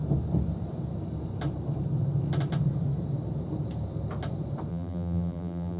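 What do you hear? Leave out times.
Steady low rumble heard inside the carriage of an Avanti West Coast Class 390 Pendolino electric train running at speed.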